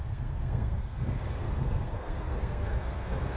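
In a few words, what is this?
wind noise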